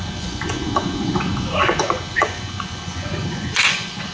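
A screwdriver takes the faceplate screws out of a plastic-cased motor operator, making faint scattered clicks and scrapes over a steady low hum. Near the end there is one sharp click as a small part is set down on the table.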